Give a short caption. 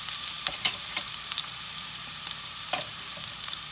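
Sliced onions sizzling in hot oil with whole spices in a nonstick pot, stirred with a wooden spatula that clicks and scrapes against the pan now and then.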